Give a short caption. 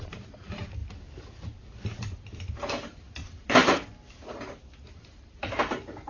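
Hand tools and small metal scrap parts being handled and set down on a plastic bin lid: a few scattered knocks and clanks.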